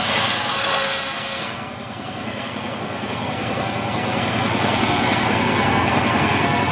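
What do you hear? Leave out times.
Homemade engine-driven table circular saw ripping mahogany into boards: a steady engine hum under the whine of the big blade, swelling and easing as the blade bites into the wood and runs through.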